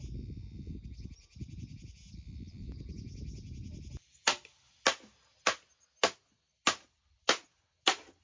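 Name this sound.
tool strikes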